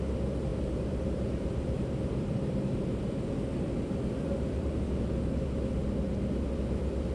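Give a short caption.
A machine running steadily.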